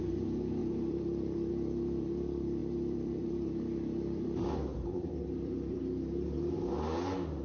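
Benelli 302's parallel-twin engine with a 360° crankshaft idling steadily, given two short throttle blips, one a little past halfway and a bigger one near the end. Its even firing gives it a sound close to a four-cylinder.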